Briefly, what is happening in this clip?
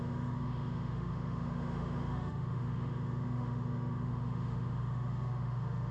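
Engine of a Scag V-Ride 2 stand-on mower running steadily.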